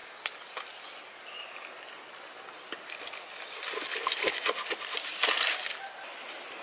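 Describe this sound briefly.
Dry leaves rustling, with a few light clicks and knocks, as a metal cooking pot gripped in dry leaves is handled and set on a small wood fire.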